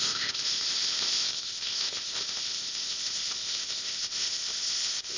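Sliced pork belly sizzling steadily in hot salad oil in a frying pan. Wooden chopsticks stir the meat and tap against the pan now and then.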